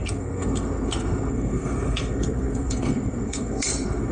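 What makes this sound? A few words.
hand tools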